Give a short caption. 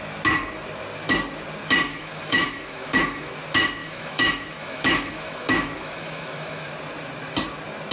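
Blacksmith's hammer striking hot steel on an anvil while forging a drawknife.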